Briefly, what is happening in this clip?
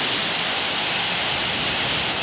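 Tohoku Shinkansen E6 and E5 coupled train passing straight through a station at high speed without stopping.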